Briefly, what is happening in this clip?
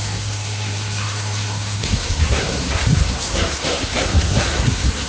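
Rainwater dripping and pattering through a leaking roof onto a flooded floor, with faint scattered drips over a steady low hum.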